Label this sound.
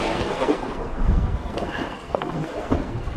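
wind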